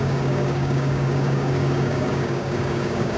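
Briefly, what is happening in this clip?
Fishing trawler's diesel engine running with a steady low drone over a haze of wind and water noise.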